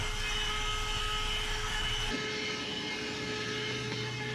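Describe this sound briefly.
Small handheld 12-volt car vacuum, powered from the cigarette lighter, running steadily with a constant whine as it is worked over floor carpet; it is low-powered.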